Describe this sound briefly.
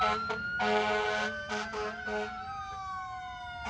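Fire engine siren wailing in a repeating cycle, rising quickly and falling slowly, broken by four rounds of air horn blasts, some of them several in quick succession.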